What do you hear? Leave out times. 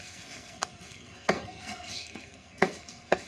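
Heavy meat cleaver chopping goat meat on a wooden log chopping block: about five sharp, uneven chops.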